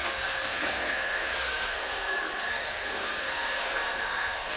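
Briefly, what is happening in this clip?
Electric hair clippers running with a steady buzz while shaving a head.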